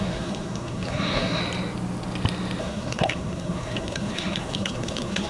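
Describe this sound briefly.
Water heard muffled through a GoPro's waterproof housing as it goes under the surface: faint sloshing and crackling with scattered sharp clicks.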